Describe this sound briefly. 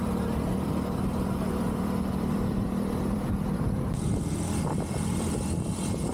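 Motorcycle engine running steadily at riding speed, heard from on board the bike, with wind rushing over the microphone.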